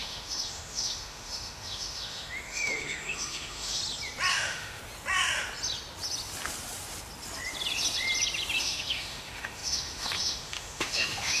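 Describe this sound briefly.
Several songbirds singing at once: a dense chorus of short, high chirps and trills.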